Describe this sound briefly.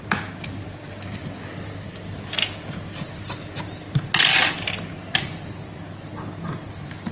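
Metal tweezers and a pry pick clicking and scraping on a phone's cracked glass back while picking at the broken glass around the rear camera: scattered light ticks.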